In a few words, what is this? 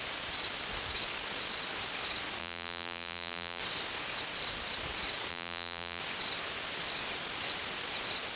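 insects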